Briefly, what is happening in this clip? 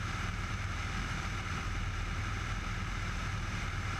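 Piper J-3 Cub's air-cooled engine and propeller running steadily in cruise flight, a loud continuous drone heard from on board, with airflow noise.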